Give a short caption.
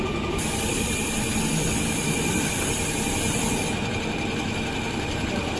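Richpeace heating-wire sewing machine running with a steady mechanical hum.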